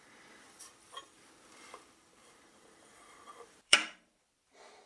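Light handling sounds of a small aluminium square held against a wood block, with a few faint clicks. Just before four seconds in, a single sharp knock as a small object is set down on the planer's metal table, then one brief soft rustle.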